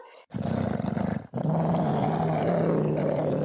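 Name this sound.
dog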